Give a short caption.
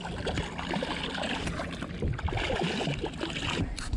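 Water splashing and gurgling as a hooked bonnethead shark thrashes at the surface beside the boat.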